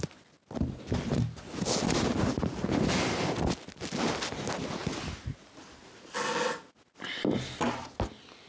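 Handling noise from a phone being moved against a knitted blanket: rustling and rubbing with a string of knocks and bumps. There is a short pitched sound about two-thirds of the way through, then a few more knocks.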